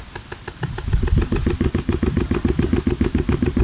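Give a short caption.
Homemade toy washing machine running, a small motor spinning its clothes-filled drum, with a fast, even rattling pulse as the drum bounces on its wires.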